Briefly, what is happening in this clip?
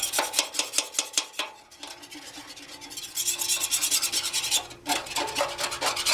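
A scraper dragged over a metal motorcycle fuel tank, lifting paint softened by chemical paint remover.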